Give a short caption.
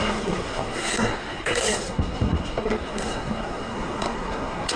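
Griddle cooking: metal egg frames clink and scrape on a steel griddle.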